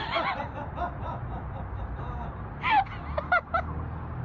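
A person's gasping laugh at the start, then a few short, high, falling cries of laughter about three seconds in, over a low steady hum.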